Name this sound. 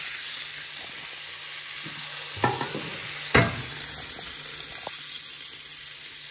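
sizzling food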